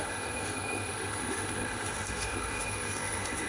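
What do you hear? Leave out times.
Small electric cold-press screw oil expeller running steadily while pressing poppy seeds.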